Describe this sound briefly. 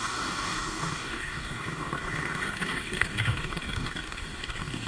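Muffled underwater sound heard through a diving camera's housing.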